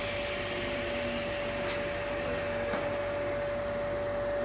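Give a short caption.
Sliding-table table saw running with a steady whine.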